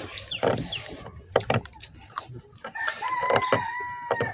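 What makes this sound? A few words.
rooster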